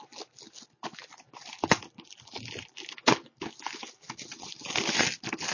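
Clear plastic shrink wrap crinkling and tearing as it is stripped off a cardboard trading-card box, in irregular rustles, with two sharp clicks about one and a half and three seconds in.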